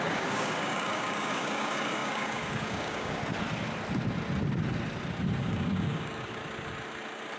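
Mercedes-Benz C220 CDI four-cylinder turbodiesel idling steadily. A few low bumps on the microphone come between about four and six seconds in.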